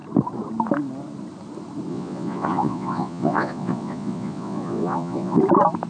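Water heard from underwater through a phone sealed in a LifeProof waterproof case: dull, muffled gurgling and bubbling with scattered soft knocks, the loudest burst about five and a half seconds in.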